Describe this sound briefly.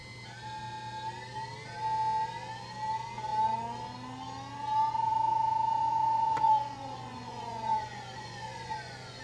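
PWM switching whine from a 1989 Danfoss VLT inverter drive with a Philips HEF4752 PWM controller and MOSFET outputs, its speed being ramped by hand: a set of whining tones that glide and jump in steps as the PWM carrier frequency is stepped to keep the output transistors cool.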